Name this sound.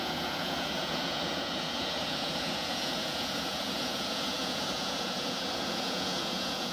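jet engine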